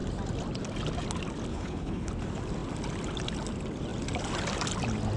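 Steady rushing noise of a river flowing past rocks at the water's edge, with a few faint clicks.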